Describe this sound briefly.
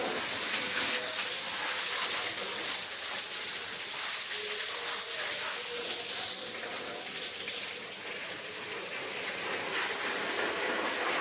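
Water from a hose spraying against a tractor and splashing onto the wet ground, a steady hiss.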